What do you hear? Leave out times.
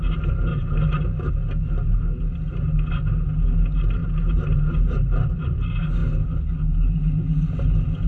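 Off-road vehicle's engine running steadily at crawling speed, with the tyres crunching and popping over loose rock.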